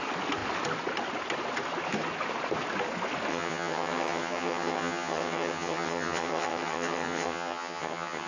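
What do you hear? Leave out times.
Stream water rushing steadily, with light scraping and knocking of a machete blade cutting a rectangular opening into a green bamboo water pipe.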